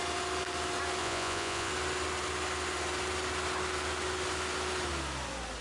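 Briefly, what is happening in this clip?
Caterpillar CS533E vibratory roller's diesel engine running steadily under load as the machine drives up onto a truck deck, with a constant whine over the engine note.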